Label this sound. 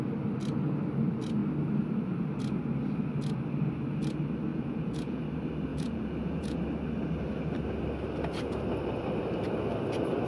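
train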